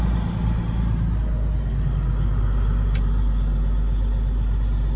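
Steady engine drone and road rumble inside a moving semi-truck's cab, with a single brief click about three seconds in.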